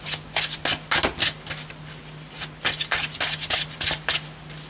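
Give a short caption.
A deck of tarot cards being shuffled by hand, with quick, irregular card clicks in two spells and a short lull in between.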